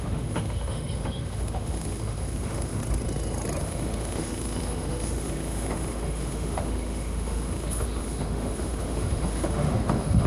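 All-electric open safari vehicle driving along a sandy bush track: a steady low rumble of tyres and rattling bodywork with no engine note, and a heavier jolt a little before the end.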